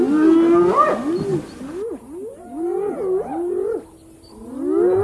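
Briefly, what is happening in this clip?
A group of spotted hyenas calling: several overlapping voices in short swooping calls that rise and fall in pitch, coming in four bouts separated by brief lulls.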